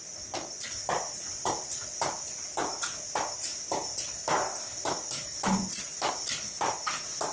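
Footsteps on a concrete walkway, about two a second, getting louder as the walker comes closer, over the steady high chirring of crickets.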